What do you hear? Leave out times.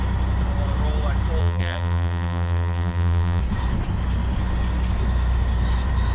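Diesel engine of a 1984 Peterbilt 362 cabover truck running under way at low speed, with a steady high whine over the engine note.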